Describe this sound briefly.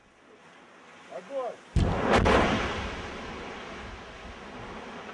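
Underwater explosion at sea.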